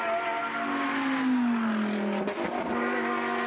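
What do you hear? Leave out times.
Sports and racing cars running hard up a hillclimb course, engines climbing in pitch and dropping back through gear changes, with a few short cracks.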